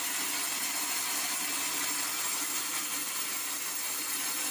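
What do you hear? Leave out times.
Band sawmill blade cutting through hard acacia wood: a steady sawing noise over the running motor, unchanged throughout.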